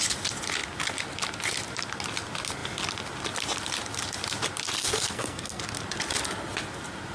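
Thin clear plastic bag crinkling and crackling in irregular bursts as it is handled, dying away about six seconds in.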